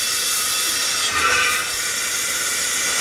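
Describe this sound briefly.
Steam hissing steadily from a long-idle upright steam engine.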